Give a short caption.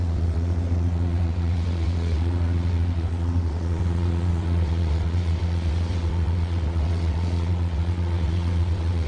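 Light propeller aircraft's engine and propeller droning steadily in climb after take-off, heard inside the cabin: a loud, even low hum with steady overtones.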